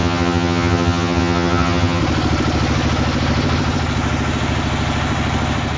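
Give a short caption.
Log band saw running steadily, with a continuous machine drone and a hiss from the blade as it saws a teak log into slabs.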